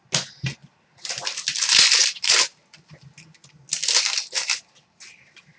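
Wrapper of a hockey card pack crinkling as it is torn open and handled, in two loud rustling bursts: one about a second in, the other about four seconds in.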